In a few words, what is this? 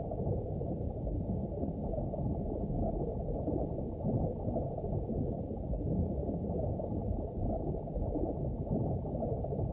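ocean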